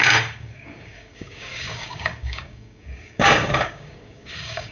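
Diced zucchini being scooped by hand off a wooden cutting board, with soft scraping and rustling and two louder clatters about three seconds apart.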